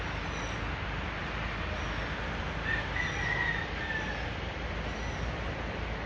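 Steady outdoor noise with a deep rumble underneath, small birds chirping high and short about once a second, and a brief louder call about two and a half seconds in.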